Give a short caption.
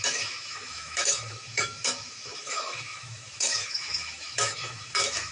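Metal spatula scraping and clinking against a metal wok as spiced potato, cauliflower and tomato are stirred, with frying sizzling throughout.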